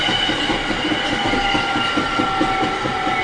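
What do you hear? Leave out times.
Running sound of a JR 701 series 5500 electric train: the wheels roll over the rails in a rapid clickety-clack, and the traction motor whine falls steadily in pitch as the train slows.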